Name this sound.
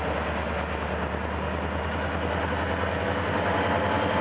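diesel locomotive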